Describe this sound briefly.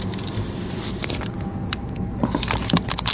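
Steady low rumble of road and engine noise inside a moving car's cabin.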